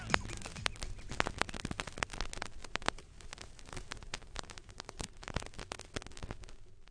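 Vinyl surface noise from a stylus riding a quiet groove on a Technics SL-1210MK2 turntable: steady crackle with many irregular pops and clicks over a faint low rumble. It cuts off suddenly near the end.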